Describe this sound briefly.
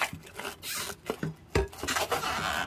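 Hands kneading a ground-meat mixture in a glass bowl: wet squelching and slapping in dense bursts. After a short break, scattered light knocks and clicks on a wooden cutting board.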